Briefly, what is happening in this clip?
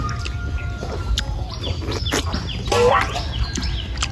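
Someone eating a ripe mango: scattered wet mouth smacks and slurps.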